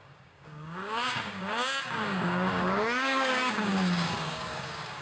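A 2013 Ski-Doo Freeride 800 E-TEC two-stroke snowmobile with an aftermarket MBRP race can, revving twice as it comes up, then passing loudly with its pitch rising and dropping, and fading as it pulls away up the trail.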